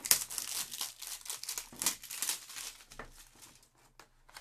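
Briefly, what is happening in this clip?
Clear plastic wrapping on a sealed trading-card box being torn and crinkled off by hand.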